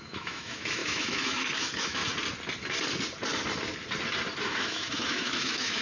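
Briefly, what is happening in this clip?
Footsteps crunching and rustling through dry leaf litter and twigs on a dirt track, a dense run of small crackles.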